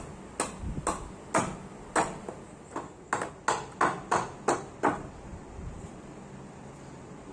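Machete blade chopping into a block of spalted sengon wood on a wooden plank: about fifteen sharp chops over five and a half seconds, then they stop.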